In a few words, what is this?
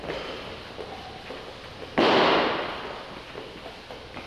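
weight plate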